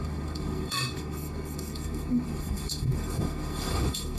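Cutlery and dishes clinking during a meal: one sharp clink about a second in, then several lighter clinks and taps.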